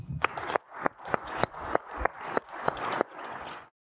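Audience applauding, with a nearby pair of hands clapping at about three claps a second over the crowd's clapping. It cuts off suddenly just before the end.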